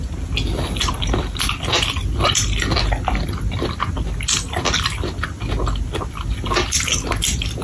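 Close-up chewing of soft, ripe melon, with irregular small wet clicks and smacks of the mouth throughout.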